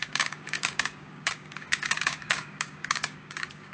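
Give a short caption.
Helicopter Cube's plastic edge pieces clicking in quick, irregular runs as the edges are twisted to scramble the puzzle.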